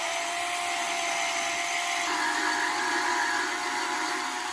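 Corded portable bandsaw running with a steady motor whine as its blade cuts through a galvanized steel post. The cutting sound grows fuller about two seconds in, and the whine sags slightly in pitch near the end.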